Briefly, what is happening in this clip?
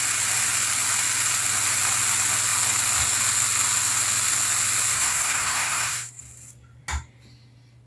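Homemade solid-state Tesla coil driven by an MJE13009 transistor, its plasma flame hissing loudly and steadily from the breakout wire, with a thin high whine in the hiss.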